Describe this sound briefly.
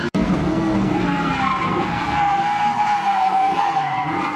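Car tyres squealing without a break while a car spins sideways in tyre smoke, with its engine revving underneath; the squeal wavers in pitch.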